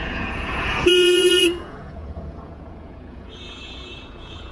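A vehicle horn gives one short honk, about half a second long, about a second in. It sounds over the steady low rumble of a motorcycle riding along.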